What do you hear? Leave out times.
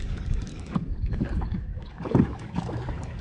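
A hooked northern pike thrashing and splashing at the surface beside a small aluminum boat as it is reeled in and landed, with several sharp knocks and bumps on the hull.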